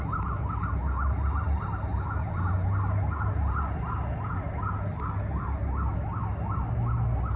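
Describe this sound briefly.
Motorcade sirens warbling rapidly.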